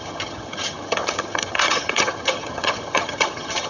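Pink paper being refolded and creased by hand to set the folds of a pop-up card: a run of short crackles and rustles, the sharpest about two seconds in.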